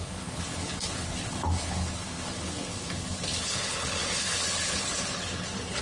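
Tomato juice poured into hot oil and fried onions in an aluminium pressure cooker. It sizzles as it hits the pan, loudest about halfway through. Two sharp clicks come earlier, about a half and one and a half seconds in.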